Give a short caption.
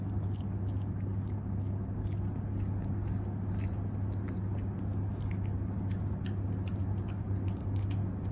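A Shih Tzu eating from a ceramic bowl: quick, irregular chewing, crunching and licking clicks. A steady low hum runs underneath.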